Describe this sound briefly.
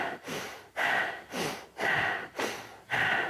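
Kundalini breath of fire.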